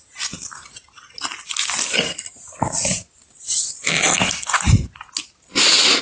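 Irregular bursts of crunching, rustling noise, a few each second, loudest near the end.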